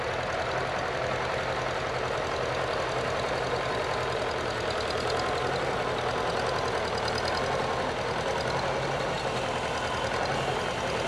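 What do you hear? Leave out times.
Farmall Super C tractor's four-cylinder gasoline engine running steadily while dragging freshly tilled dirt, growing slowly louder as the tractor comes closer. A few sharp clicks sound over it.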